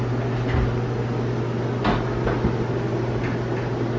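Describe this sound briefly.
A microwave oven being set onto its shelf and slid into a cabinet opening.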